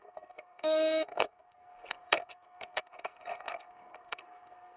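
S-993A electric desoldering gun's built-in vacuum pump buzzing in two short bursts, one at the start and one about a second in, sucking molten solder off the circuit board's pins. Light clicks and taps follow as pliers work the board loose.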